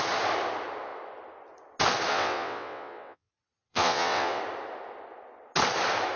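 Four shotgun shots about two seconds apart, each a sharp crack followed by a long echo dying away. Two of the echoes cut off short before the next shot.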